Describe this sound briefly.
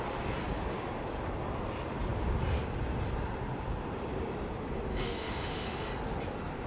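Freight train of double-stack container well cars rolling past: a steady rumble of wheels on rail.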